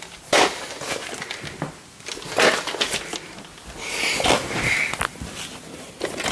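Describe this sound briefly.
VHS tapes and their cases being handled: irregular clicks, light knocks and rustling as they are picked up and turned over.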